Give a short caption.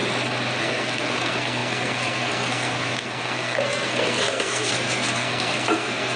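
Eggs frying in masala in a nonstick pan.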